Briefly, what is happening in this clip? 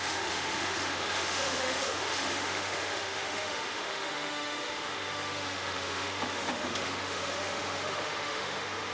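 Caterpillar 385C excavator's diesel engine running steadily under load through a swing, dig and dump cycle. A faint high whine rises and falls several times as the machine swings and works its boom.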